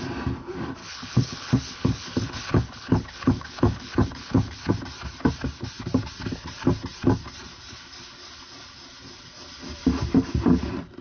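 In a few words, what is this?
rubbing pad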